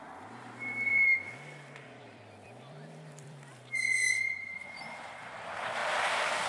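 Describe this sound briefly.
Mitsubishi Lancer Evolution rally car's turbocharged four-cylinder engine revving hard, rising and dropping in pitch through repeated gear changes.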